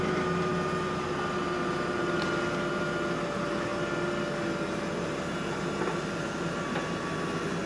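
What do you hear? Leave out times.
Hydraulic packer of a 1987 Leach Sanicruiser rear-load garbage truck running through a compaction cycle, the truck's engine working steadily under the hydraulic load with a whine that shifts in pitch now and then.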